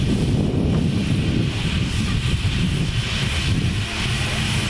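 Steady low rumble of a GWR Intercity Express Train running into the station, with a steady hum joining about four seconds in as it comes into view.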